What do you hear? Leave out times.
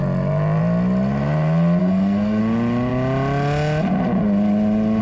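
Exhaust note of a 2005 Ferrari F430 Spider's 4.3-litre V8, stock exhaust with Fabspeed headers, heard right at the tailpipes while driving. The revs rise and fall several times.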